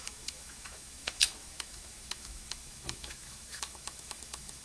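Small plastic clicks from a Sony A6400's rear control wheel and buttons pressed repeatedly as the menu is scrolled. The clicks come irregularly, several a second, with one louder click about a second in.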